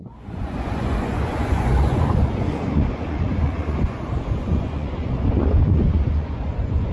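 Wind buffeting the microphone over a steady wash of street traffic noise, starting about half a second in after near silence.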